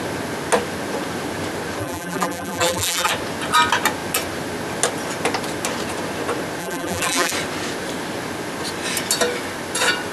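Multimeter test probe tips clicking and scraping against parts on a receiver's amplifier circuit board: scattered light ticks, some in quick little clusters, over a faint steady hiss.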